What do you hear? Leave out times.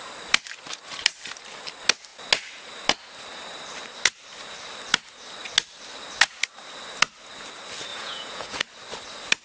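Machete chopping into the trunk of a small standing tree, cutting a felling notch.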